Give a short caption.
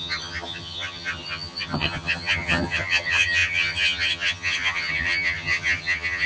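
Mallard ducks calling in a long run of quick quacks.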